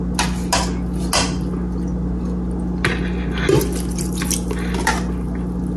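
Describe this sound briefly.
Tank water poured from a small glass cup into a plastic bucket of Java moss, in scattered splashes and drips, with light knocks from the bucket and cup being handled.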